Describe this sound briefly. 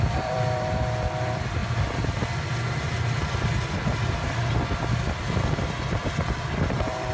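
EMD diesel freight locomotives passing, their engines running with a steady deep rumble and an even low throb.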